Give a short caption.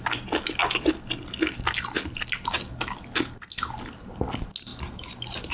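Close-miked eating sounds.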